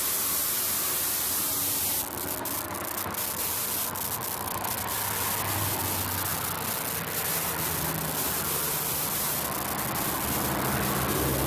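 Steady loud hissing noise, crackling from about two seconds in, with a vehicle's low engine hum coming up near the end.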